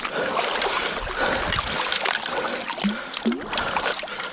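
Water sloshing and splashing around a hunter wading through marsh water in waders, with scattered small splashes and two sharper splashes a little after two and a half seconds in.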